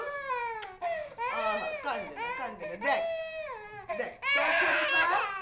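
A baby crying in wails, with adult voices over it; the crying grows louder and harsher near the end.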